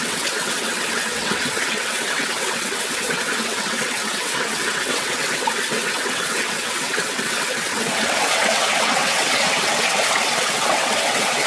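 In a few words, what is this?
stream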